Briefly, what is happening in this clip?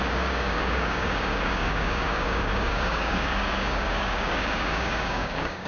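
Kubota L4701 tractor's four-cylinder diesel engine running as the tractor drives a short way forward and back on newly fitted, still-loose tire chains.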